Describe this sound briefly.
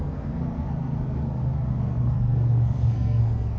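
Portable generator running with a steady low hum.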